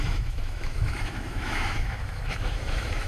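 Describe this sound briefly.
Wind buffeting an action camera's microphone as a heavy low rumble, with snow hissing and scraping under a rider's edges on a groomed slope, swelling and fading with each turn.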